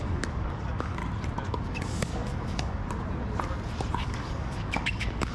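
Pickleball rally: sharp, irregular pops of paddles striking the hard plastic ball and the ball bouncing on the court, over a steady low rumble.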